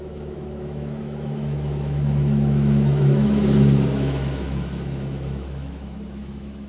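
A motor vehicle engine over a steady low hum, growing louder to a peak about three and a half seconds in and then fading away.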